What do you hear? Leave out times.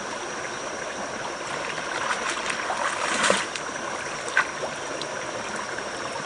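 Shallow rocky stream running steadily, with short splashes and leafy rustles as someone wades and pulls up water spinach.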